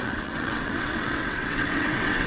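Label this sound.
motorcycle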